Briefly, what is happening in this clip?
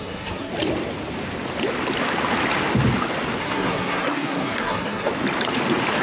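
Kayak being paddled: water swishing and splashing off the paddle blades with each stroke, with a few sharp knocks along the way.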